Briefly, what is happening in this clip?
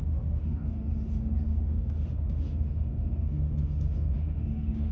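Steady low drone of a vehicle's engine and road noise, heard from inside the moving vehicle.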